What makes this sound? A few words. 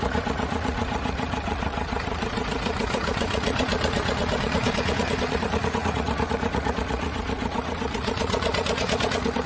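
tractor engine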